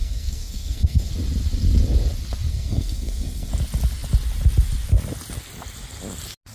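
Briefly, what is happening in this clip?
Food sizzling steadily as it fries in a cast-iron pan, with a few low knocks.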